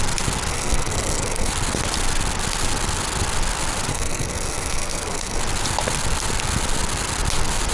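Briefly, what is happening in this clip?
Wood campfire burning.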